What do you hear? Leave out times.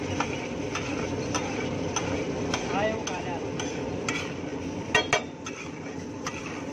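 Bhaji gravy sizzling on a large flat iron griddle (tawa), with a flat metal spatula scraping and clacking against the griddle as it is stirred.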